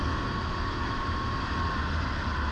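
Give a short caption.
Sodi rental go-kart running at speed, recorded onboard: a steady drive sound with a thin whine that slowly rises and falls through the lap, under heavy low wind rumble on the camera's microphone.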